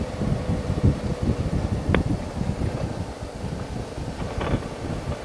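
Wind buffeting the microphone over a low, uneven rumble as a Suzuki V-Strom 650 is ridden along a dirt trail, with a faint steady hum and a couple of short clicks.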